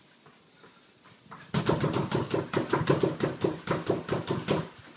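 Boxing gloves striking a freestanding heavy bag in a fast flurry of uppercuts, about six hits a second. The flurry starts nearly two seconds in and stops abruptly about three seconds later.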